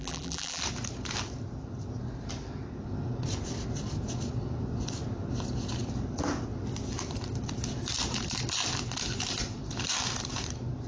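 Foil wrappers of Topps baseball card packs being torn open and crinkled, with cards handled and flicked through. It comes as bursts of sharp rustling and snapping, with a single sharp click about six and a half seconds in.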